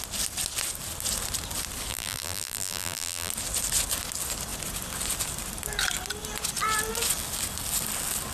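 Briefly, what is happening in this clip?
Charcoal fire crackling with frequent sharp pops over a steady hiss, under a whole duck roasting on a spit.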